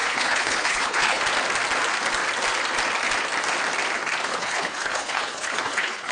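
Audience applauding: dense, steady clapping from many hands that thins out and dies away near the end.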